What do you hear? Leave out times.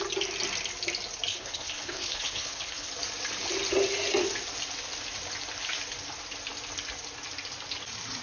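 Batter-coated baam fish frying in hot ghee.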